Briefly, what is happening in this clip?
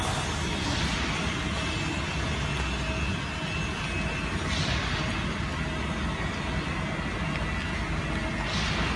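Steady outdoor city background: a low rumble of traffic.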